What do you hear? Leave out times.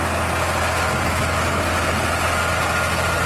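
Heavy diesel engine of a Sinotruk HOWO truck running steadily: a deep, constant hum.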